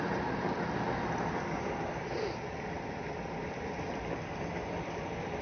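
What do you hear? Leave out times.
Electric motor of a solar-powered tube well running steadily, driving the pump through a belt.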